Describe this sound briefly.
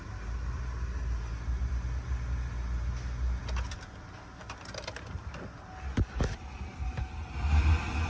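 Chevrolet 5.3L V8 engine idling, heard from inside the cab as a steady low rumble that swells and eases slightly.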